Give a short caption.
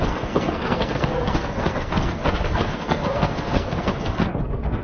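Wind rumbling on the microphone over a dense patter of runners' footsteps on the road.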